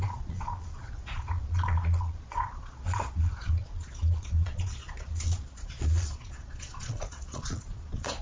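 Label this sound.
dog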